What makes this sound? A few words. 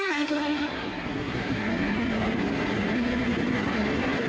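diesel locomotive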